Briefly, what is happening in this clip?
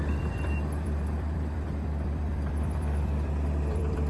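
Kubota SVL90-2 compact track loader's 92 hp Kubota V3800 diesel running at working revs, its note sagging briefly under load a couple of times as it digs and pushes dirt.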